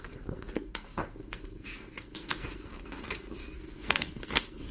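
Folded paper poster being unfolded and handled: irregular crinkling and crackling of paper over a faint steady low hum.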